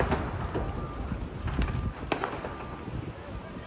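Outdoor street sound from a phone filming a fire: distant people's voices over a low rumble, with two sharp cracks about two seconds in, half a second apart.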